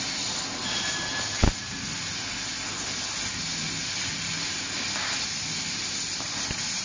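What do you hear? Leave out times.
1000 W fiber laser cutting machine cutting thin sheet metal: a steady high hiss of the assist gas jetting from the cutting head. A few sharp clicks are heard along the way.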